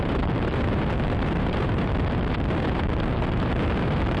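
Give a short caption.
Steady, very loud rushing noise of wind over the onboard microphone of a Bixler 2 FPV model plane in flight, unbroken and without changes.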